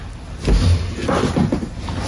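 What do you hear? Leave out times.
Cats walking through open cardboard boxes.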